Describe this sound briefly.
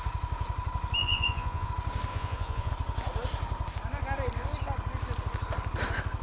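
Motorcycle engine idling at a standstill.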